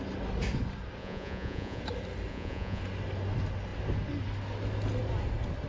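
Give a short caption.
A van's engine running just ahead as a steady low hum, over street noise, with a few light clicks.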